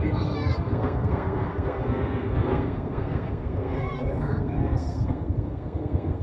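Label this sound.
engine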